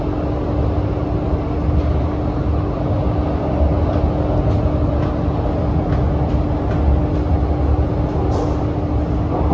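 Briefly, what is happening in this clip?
Inside a Kawasaki–CRRC Qingdao Sifang CT251 metro train running at speed through a tunnel: a steady rumble and rush of wheels and air, with one constant hum held throughout.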